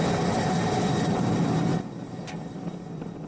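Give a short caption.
Starship SN15's Raptor rocket engines firing during the landing burn.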